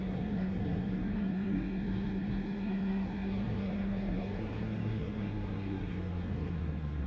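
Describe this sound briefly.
Yamaha MT-10 motorcycle's crossplane inline-four engine running under way at fairly steady revs.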